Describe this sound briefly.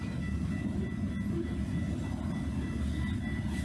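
Wisconsin & Southern freight train of covered hopper cars rolling past, with a steady rumble and clatter of wheels on the rails and a thin steady high whine above it. The sound is dulled by a wind-reduction filter turned all the way up.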